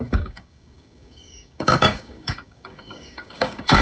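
Scattered metal clinks and knocks as a steel rip-guide bar is drawn out of an old circular saw's aluminium base and the saw is moved about on the bench, with the sharpest knock near the end.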